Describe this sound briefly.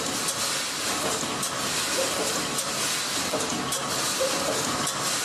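Automatic welded wire mesh machine running, with a steady hiss and crackle as its row of welding electrodes fires.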